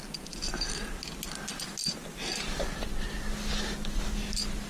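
Climbing hardware clicking and clinking: carabiners and a quickdraw on protection placed in a granite crack, with a cluster of sharp clicks about one to two seconds in, then softer rustling.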